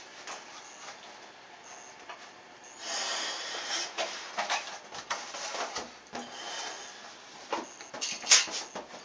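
Handling sounds as a balloon and plastic milk-carton boat are readied: a brief hiss about two and a half seconds in, then scattered light clicks and knocks, the sharpest near the end.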